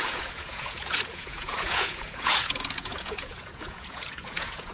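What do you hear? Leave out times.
Seawater lapping and splashing against the hull and outrigger floats of a small wooden outrigger boat, coming in several surges over a low steady rumble.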